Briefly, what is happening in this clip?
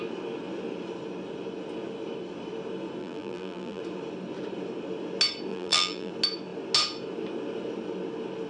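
Hammer blows on a blacksmith's flatter, driving it against the steel of a forged sickle blade on the anvil to smooth out the hammer marks.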